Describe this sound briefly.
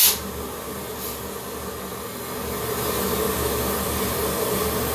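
Electric hair clippers buzzing steadily.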